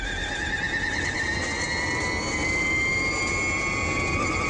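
Robocar driverless electric race car's electric drive motors whining under acceleration. The whine climbs slowly in pitch and then holds steady, over a rushing noise.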